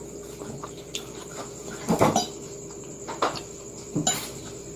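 Metal fork clinking and scraping against a ceramic plate while twirling spaghetti, a few short clatters with the loudest about two seconds in, over a faint steady hum.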